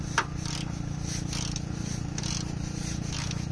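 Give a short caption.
ETOOLAB half-inch drive click torque wrench, set to 35 foot-pounds, ratcheting a bolt down with a scattered series of short clicks.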